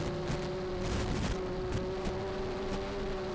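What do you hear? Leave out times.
FPV quadcopter's brushless motors and propellers whining, the pitch rising and falling constantly with the throttle during acrobatic flying.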